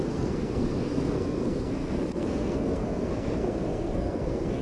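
Fast, churning water rushing down a concrete-lined channel: a steady low rush, with wind buffeting the microphone.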